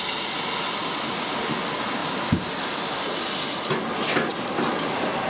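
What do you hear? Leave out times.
Hot oil sizzling in a large wok during stir-frying, a loud steady hiss with scattered sharp knocks and scrapes of a metal spatula.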